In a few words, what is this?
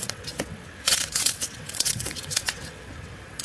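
slime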